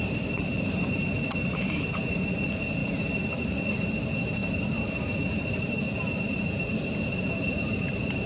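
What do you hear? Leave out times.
A continuous high-pitched insect trill, heard as one steady tone that never breaks, over a low background rumble.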